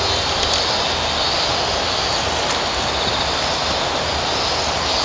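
Insects chirping: a steady high trill over a lower band of chirping that swells and fades every second or so.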